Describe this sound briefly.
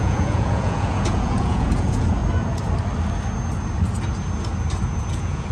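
Steady rumble of street traffic, with a few sharp clicks of a metal spoon striking as avocado mash is spooned onto toast on the griddle.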